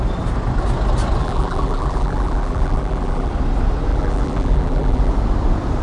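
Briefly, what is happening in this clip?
Wind rumbling on a bicycle-mounted microphone.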